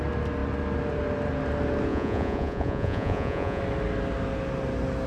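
Sentry 20V2T dual-tone outdoor warning siren sounding, a chord of several steady tones held without a break.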